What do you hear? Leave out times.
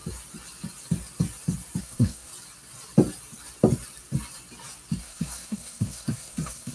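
Metal utensil stirring scrambled eggs in a frying pan.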